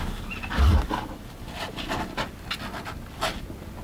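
Soft rustling and scratching of kittens' fur and a hand moving against them in a cardboard box, with one dull thump about half a second in.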